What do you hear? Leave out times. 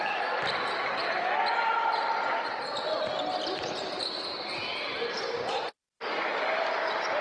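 Basketball game sound, a ball bouncing on the court.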